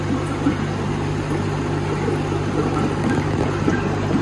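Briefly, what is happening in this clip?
Aquarium filter running: a steady low hum from the pump, with water trickling and gurgling as it flows through the filter and back into the tank.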